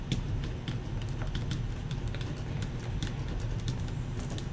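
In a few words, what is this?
keyboard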